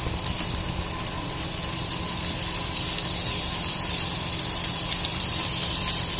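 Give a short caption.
Paneer sautéing in hot oil in a pan, a steady sizzle over a faint steady hum.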